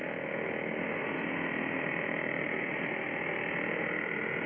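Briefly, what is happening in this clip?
Russian 'Container' over-the-horizon radar heard through an Icom IC-R71E shortwave receiver in LSB: a loud, rough, noisy buzz filling the receiver's audio.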